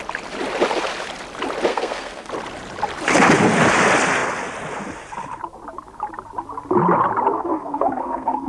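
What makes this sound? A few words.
water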